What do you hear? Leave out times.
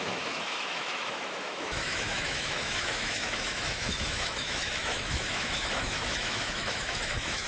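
Steady storm noise of wind, rain and rushing water.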